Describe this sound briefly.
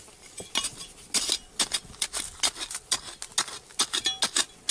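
Repeated sharp clinks and taps of hard objects striking one another.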